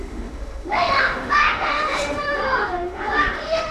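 Children's voices chattering and talking, starting about a second in.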